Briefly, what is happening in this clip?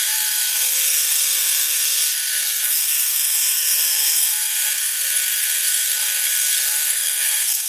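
Milling machine running.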